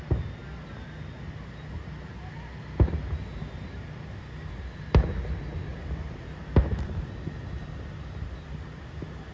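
Aerial fireworks shells bursting at a distance: four sharp booms, about half a second, two and a half, four and a half and six and a half seconds in, each followed by a rolling echo, over a steady low background rumble.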